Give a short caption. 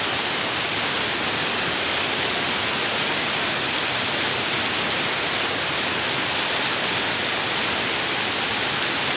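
Steady loud rushing noise, like fast-running water.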